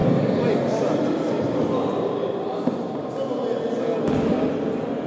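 Basketball game noise in a large sports hall: indistinct voices echo, a basketball bounces on the wooden court, and there is one sharp knock about two and a half seconds in.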